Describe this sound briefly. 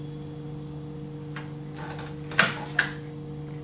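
Dial-timer microwave oven.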